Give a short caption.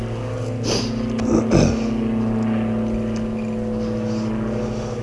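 A steady, even-pitched motor hum.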